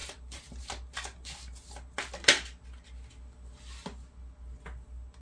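Tarot deck being shuffled by hand: a quick run of card clicks and flicks, the loudest about two seconds in, then a few scattered clicks as the shuffling slows. A faint low hum runs underneath.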